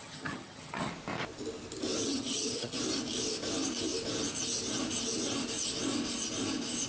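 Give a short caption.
Edge Pro Apex sharpening stone, wetted with soapy water, stroked quickly back and forth along the edge of an ESEE-4 knife blade.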